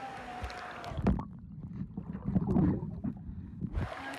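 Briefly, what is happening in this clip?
Rushing, splashing water at the surface of a pool.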